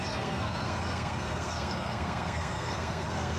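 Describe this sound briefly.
Birds chirping: many short, high chirps scattered throughout, over a steady low background hum.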